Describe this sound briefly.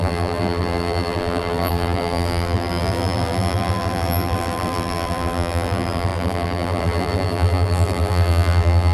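Norfolk Southern diesel locomotive and its freight train rolling past, with a steady low engine rumble and wheel flanges squealing in thin high tones that slowly rise and fall.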